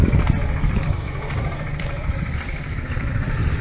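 Low, uneven rumble of motor vehicles in the street.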